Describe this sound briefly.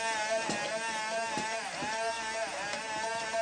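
Hand-held immersion blender running at full power in a tall glass jug, puréeing piquillo pepper with vinegar and olive oil into a thick emulsion.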